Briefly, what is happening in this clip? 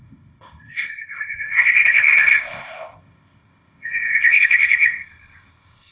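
Yellow-vented bulbul singing.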